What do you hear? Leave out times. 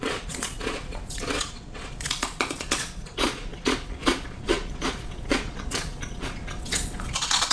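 Crisp Japanese rice crackers being bitten and chewed: a string of irregular crunches.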